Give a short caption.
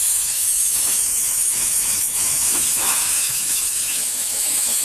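High-pressure washer jet spraying water in a steady, loud hiss as it blasts oily grime off the steel underside, chassis and wheels of a fuel-oil tanker truck.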